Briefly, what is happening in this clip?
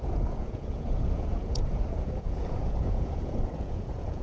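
Wind buffeting the microphone, a steady rumbling noise, with choppy sea water washing close by.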